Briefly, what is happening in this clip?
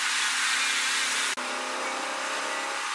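Tow boat's engine running at a steady speed under a loud rush of wind and water spray.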